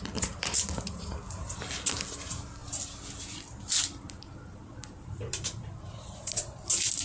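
Scattered soft rustles and clicks, with a few louder ones near the end: leaves and stems brushing past a hand-held camera moved in among tomato plants, with handling noise.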